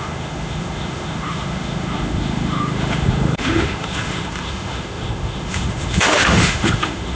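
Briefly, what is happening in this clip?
Shallow muddy water splashing and sloshing as hands grope through it.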